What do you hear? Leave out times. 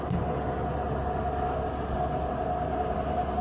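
Steady outdoor background hiss and hum.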